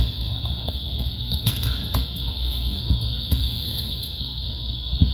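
Small clicks and taps of a screwdriver and tiny screws being handled over a laptop's plastic bottom case during reassembly, with a louder knock near the end. A steady high-pitched hiss runs underneath.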